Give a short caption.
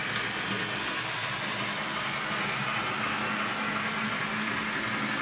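N-scale model train, a Union Pacific 844 steam locomotive pulling passenger cars, running along Kato Unitrack. A steady rolling noise of wheels and motor grows slowly louder as the train runs.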